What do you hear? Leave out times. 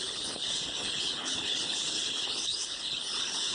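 Many budgerigars chattering together in continuous, high-pitched chirping.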